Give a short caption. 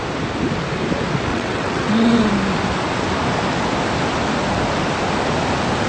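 Rushing mountain stream: a steady wash of fast water tumbling over a rocky bed.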